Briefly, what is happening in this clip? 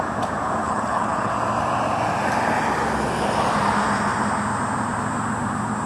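Road traffic: cars driving past.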